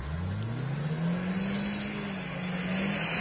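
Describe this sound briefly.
Suzuki Jimny's engine revving up and falling back several times as the 4x4 drives through a muddy pond, over a steady low engine hum.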